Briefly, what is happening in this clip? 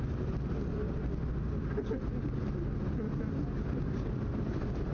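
Steady engine and road drone inside a moving car's cabin, a low hum holding evenly throughout, heard muffled, with indistinct voices under it.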